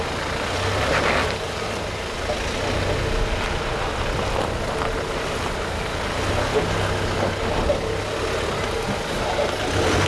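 Toyota Hiace 4x4 van's engine running at low revs as it crawls over rocks in low range with the diff locks engaged, tyres grinding over dirt and stone, and a few short knocks from the rocks or suspension.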